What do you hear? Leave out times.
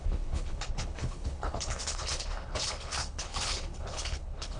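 Trading card box and foil card pack being handled and opened by hand: a run of small clicks, taps and paper-and-foil crinkling.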